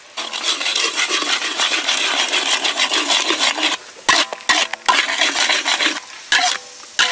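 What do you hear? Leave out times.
A spatula stirring a thick sauce in a metal wok.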